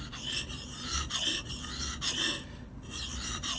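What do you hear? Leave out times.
Hatchet's steel blade stroked back and forth on a wet whetstone, a steady run of gritty scraping strokes while the edge is sharpened.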